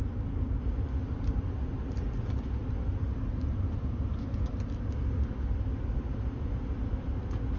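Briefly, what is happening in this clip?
Steady low mechanical hum.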